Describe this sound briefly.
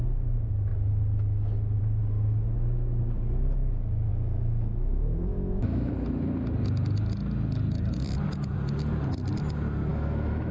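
Side-by-side UTV engine running as the machine drives through a tall, overgrown field, its level rising and falling with throttle and terrain.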